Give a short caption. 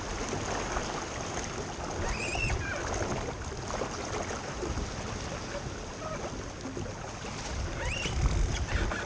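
Wind buffeting the microphone and water rushing along the hull of a small keelboat sailing under spinnaker.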